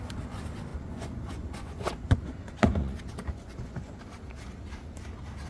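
Rustling and handling of foam packing and plastic parts as an electric scooter's handlebar is unwrapped and fitted, with many small clicks and two sharp knocks a little after two seconds in.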